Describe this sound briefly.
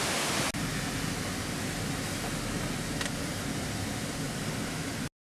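Rupse waterfall in heavy flood: muddy water crashing down the rock face in a loud, dense, steady rush, with wind buffeting the microphone.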